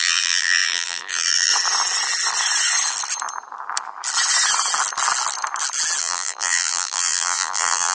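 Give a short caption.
A spinning fishing reel working in bursts.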